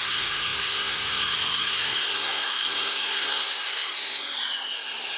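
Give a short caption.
Electric drill boring holes into the wooden stile of a door, the motor running steadily under load.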